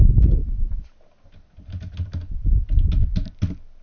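Typing on a computer keyboard: a loud knock right at the start, then a quick run of separate keystrokes in the second half.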